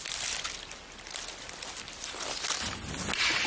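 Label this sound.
footsteps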